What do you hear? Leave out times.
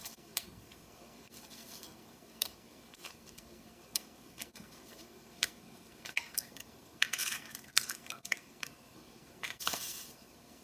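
Scattered light kitchen clicks and taps.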